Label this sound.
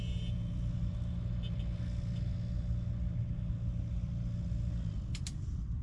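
engine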